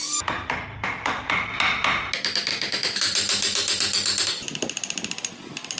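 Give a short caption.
Hand carving of a wooden block: a steel chisel tapped into the wood in runs of sharp knocks, with stretches of scraping and rasping as blades pare the wood. The sounds come in short, abruptly cut segments, with a quick even series of knocks late on.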